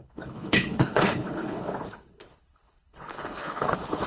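Ceramic kitchen canisters and lids clinking against each other as they are handled and set down, followed after a short pause by a spell of rustling.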